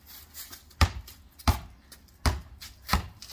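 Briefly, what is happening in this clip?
Basketball bouncing on a concrete patio as it is dribbled.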